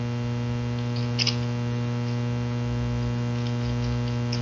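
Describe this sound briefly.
Steady electrical mains hum, with a few faint, scattered clicks of typing on a laptop keyboard.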